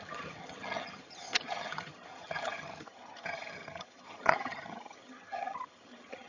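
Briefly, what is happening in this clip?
A pride of lions, lionesses and half-grown cubs, growling and snarling in short bursts as they feed on a young giraffe carcass. Sharp clicks and cracks of chewing come in between.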